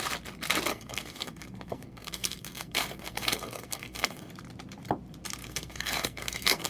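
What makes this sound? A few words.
packaging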